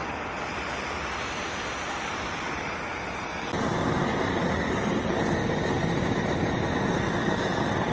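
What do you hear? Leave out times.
Hand-held gas torch burning steadily as its flame is played over the wood to char the surface.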